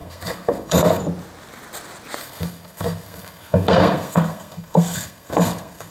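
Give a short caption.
A file rasping across the freshly quenched EN9 steel axe edge.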